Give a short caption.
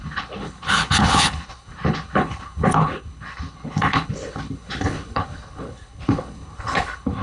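Victorinox 8-inch chef's knife slicing through sticks of raw butternut squash and knocking on a wooden cutting board: an irregular series of crunching cuts and sharp taps.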